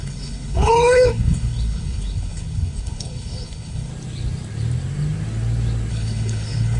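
Young macaque giving two short, high whining calls about a second and a half apart, each rising then falling in pitch. A faint low hum follows.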